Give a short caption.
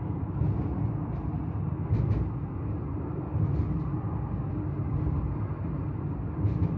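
Funicular car running downhill on its rails: a steady low rumble with a faint hum and scattered sharp clicks.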